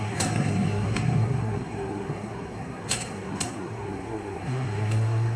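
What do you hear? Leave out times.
Pumpkin cubes and lotus seeds tipped from bowls into a stainless-steel pot of hot water, with about six sharp clinks of a bowl and a metal ladle against the pot, over a steady low hum.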